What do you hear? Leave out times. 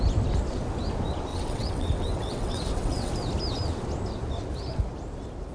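Outdoor ambience.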